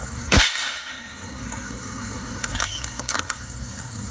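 A single shot from a Winchester Model 70 .357 big-bore PCP air rifle: one sharp crack about half a second in. Some two seconds later come a few quick metallic clicks as the bolt is worked to chamber the next pellet. Crickets chirp steadily underneath.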